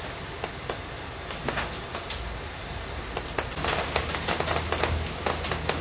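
Scattered light clicks and taps of a steel chisel being handled, thickest in the second half, over a low steady hum.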